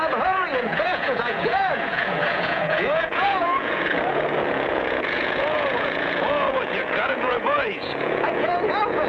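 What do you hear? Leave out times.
Several voices whooping and yelling in short rising-and-falling war whoops, over the steady running of an old truck's engine.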